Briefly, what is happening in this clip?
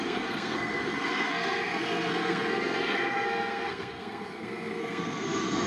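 ATR twin-turboprop airliner engines running at high power with a passing sweep.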